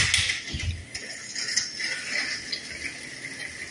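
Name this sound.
window blinds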